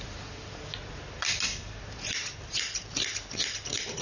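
Hair-cutting scissors snipping through a section of long hair: a run of quiet, crisp snips, about two a second, starting about one and a half seconds in.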